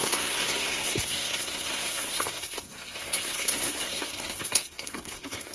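Coarse-grain dishwasher salt pouring from a plastic bag into a dishwasher's salt reservoir: a steady hiss of falling grains with scattered ticks of crystals striking, thinning out about halfway through.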